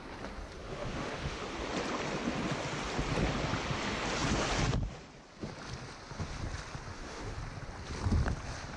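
Rushing river water around a kayak just after a rapid, with wind buffeting the microphone. The loud hiss drops off suddenly about four and a half seconds in, leaving a quieter wash of water and wind.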